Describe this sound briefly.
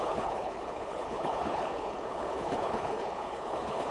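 Double-deck commuter train running past along the platform: a steady loud rush and rumble of wheels on the rails.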